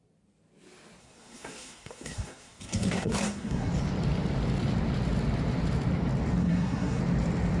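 Street ambience with steady traffic noise, starting suddenly about two and a half seconds in after a few faint knocks and rustles, with a short burst of louder knocks just as it begins.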